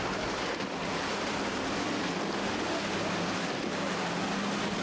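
Outboard engines of a center-console boat running at speed through rough inlet water, a steady low drone under the louder rush of surf, hull spray and wind on the microphone.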